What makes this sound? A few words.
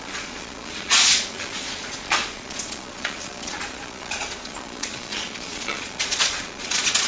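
keyboard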